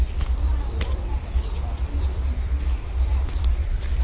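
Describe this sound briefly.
Walking on a stony dirt road, heard through a phone microphone: a steady low rumble on the microphone with faint scattered crunches of footsteps.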